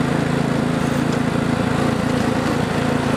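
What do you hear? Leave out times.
Miniature railway train running steadily along the track: a constant small-engine drone.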